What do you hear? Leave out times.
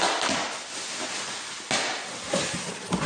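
A cardboard box being opened by hand: flaps pushed back and packaging inside rustling and crinkling.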